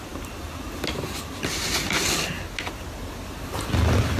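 Fingers picking through a seafood boil of crab legs, shrimp and green beans in a glass bowl: a few faint separate clicks and a soft rustle, with a low bump near the end.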